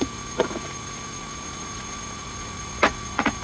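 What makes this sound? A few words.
knock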